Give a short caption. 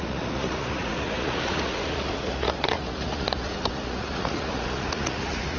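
Steady wind noise on the microphone over the wash of surf on the beach.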